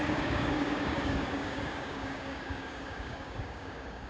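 E491 'East i-E' track and catenary inspection train running away along the station track, its wheels clattering over the rail joints, with a steady hum. The sound fades as the train pulls away.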